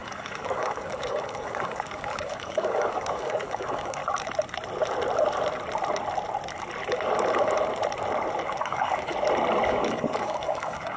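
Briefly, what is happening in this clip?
Shallow water moving over a sandy bottom, heard underwater.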